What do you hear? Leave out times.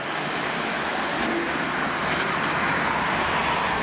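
V/Line diesel railcars (a Vlocity, later a Sprinter) running through the rail yard below: a steady engine drone mixed with wheel and track noise.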